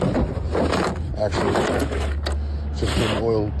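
Cardboard box being handled and set down on a ribbed plastic truck-bed liner: a string of scrapes and knocks over the first two seconds or so, then a steady low hum underneath.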